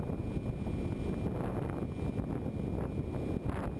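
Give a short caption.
Wind rushing over the onboard camera of a Bixler electric RC plane in flight.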